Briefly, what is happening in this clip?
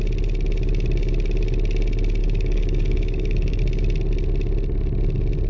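Small wooden fishing boat's inboard engine running steadily at a constant speed.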